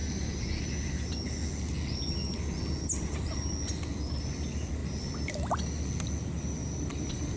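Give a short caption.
Outdoor ambience at a pond edge: a steady low rumble under a thin, continuous high-pitched tone.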